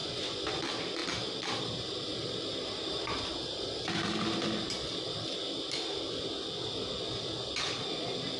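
Metal tongs and a utensil clicking and knocking against an aluminium wok as shredded bamboo shoots are tipped in and stirred, with one longer, louder scrape about four seconds in, over a steady hiss.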